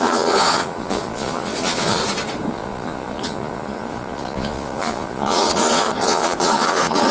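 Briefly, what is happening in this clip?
Tsukemen noodles slurped up close.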